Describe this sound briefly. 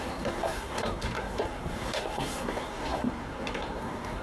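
Irregular metal clicks, knocks and light scraping as a bank of four carburettors is handled and pushed onto the rubber intake boots of a 1976 Honda CB400 Four's engine.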